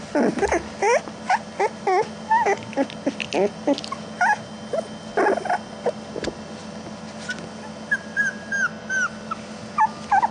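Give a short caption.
Border Collie puppies whimpering.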